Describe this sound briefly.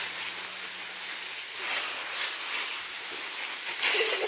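Dry fallen leaves rustling in several bursts as a small dog runs and pounces through a leaf pile, over a steady hiss.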